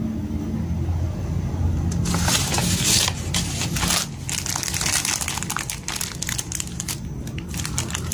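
Thin clear plastic zip-lock bag crinkling as hands handle it, in irregular crackles that begin about two and a half seconds in and go on unevenly.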